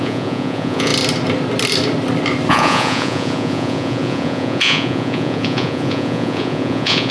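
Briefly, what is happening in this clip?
Hand socket ratchet clicking in short runs as the starter mounting bolts on a Tecumseh snowblower engine are worked loose, with a few sharper knocks of metal tool on metal.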